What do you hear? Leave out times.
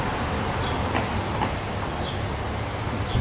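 Steady rumbling outdoor noise on a handheld microphone.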